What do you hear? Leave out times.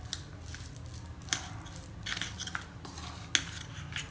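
Spoon mixing a thick batter of boiled noodles, chopped vegetables and gram flour in a bowl: soft scrapes with a handful of light clinks against the bowl.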